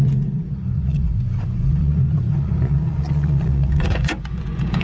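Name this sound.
car exhaust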